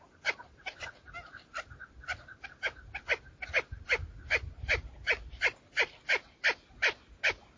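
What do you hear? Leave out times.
Chukar partridges calling.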